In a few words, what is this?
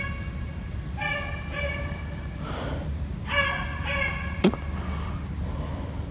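dog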